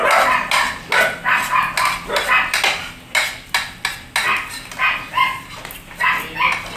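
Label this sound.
dog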